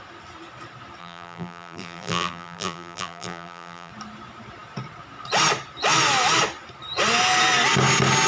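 Black & Decker GC1800 18 V cordless drill/driver driving a gypsum screw into hard wood, after a few light handling clicks. The motor gives two short trigger bursts that change pitch, then a longer, louder run with sharp clicks near the end. At torque setting 18 it stops short of sinking the screw head flush.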